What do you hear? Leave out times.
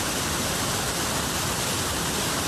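Waterfall in spate and the muddy, flooded river below it, rushing with a loud, unbroken roar of water; the falls and river are swollen with monsoon floodwater.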